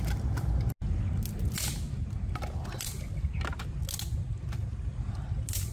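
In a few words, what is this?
campfire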